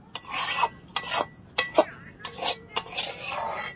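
Metal spatula scraping thick mushroom curry out of a black kadai in about five rough strokes, with a few sharp clicks of metal striking the pan.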